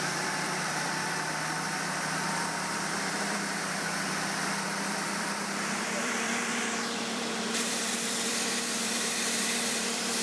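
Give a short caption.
Gardner Denver 20,000 psi trailer-mounted water jetter running under load: the Perkins diesel engine and high-pressure plunger pump make a steady drone under the loud, even hiss of the ultra-high-pressure water jets from the lances.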